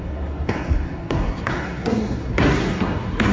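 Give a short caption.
A knife jabbing and scraping at the slats of a Securi-Lid 216 roller cover in an attempt to break in.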